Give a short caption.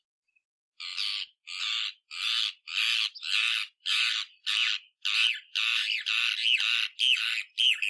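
Rufous hornero singing: loud bouts of rapid, shrill repeated notes. The first bout quickens into a fast trill.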